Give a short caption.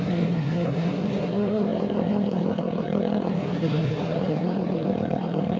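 Suzuki GS500's parallel-twin engine heard through an aftermarket Akrapovic exhaust, recorded close to the tailpipe under the licence plate while riding. The engine note climbs through the gears, with brief breaks at the shifts.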